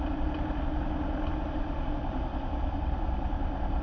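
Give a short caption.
Cessna's propeller piston engine idling at low power during the landing roll-out and taxi, a steady drone. It is heard through the cabin from behind the windshield.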